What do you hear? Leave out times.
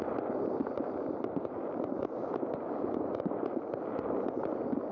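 Fireworks rockets and firecrackers going off from many places at once, far off: a dense, unbroken barrage of overlapping bangs and crackles.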